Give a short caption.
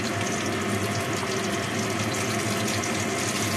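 Steady rushing, bubbling noise of soup boiling hard in a glass pot on a gas stove, over a steady low hum.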